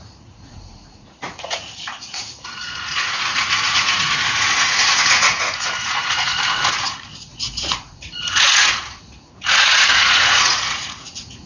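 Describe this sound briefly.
Small brushed electric motor of a radio-controlled toy car whirring as it drives, its hard plastic wheels rolling on a laminate floor.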